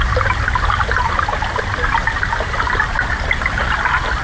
Klondike Park, Augusta, Missouri, USA - Klondike Park Lake
Hydrophone recording of Klondike Park Lake
Missouri, United States, 6 September 2021, 14:24